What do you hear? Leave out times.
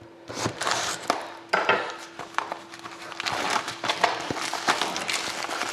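Plastic wrapping crinkling and cardboard rustling and scraping as a sealed trading-card box is unwrapped and its lid opened, in a run of crackly handling noise with many small clicks, under a faint steady hum.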